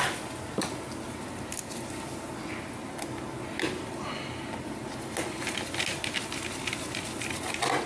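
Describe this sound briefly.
Irregular small clicks and taps of a solid-state drive in its drive bracket being handled and pressed into a laptop's drive bay.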